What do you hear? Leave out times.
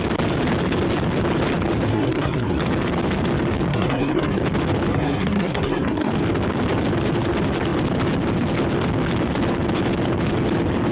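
Glastron motorboat running steadily at speed, its engine noise mixed with water rushing along the hull and heavy wind buffeting the microphone.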